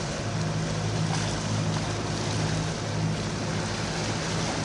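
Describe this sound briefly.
A boat's engine running steadily with a low hum, under gusting wind on the microphone and the wash of waves.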